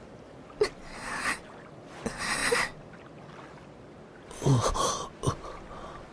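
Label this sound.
gasping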